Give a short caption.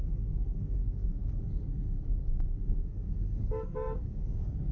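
Steady low rumble of a car driving in city traffic, heard from inside the car.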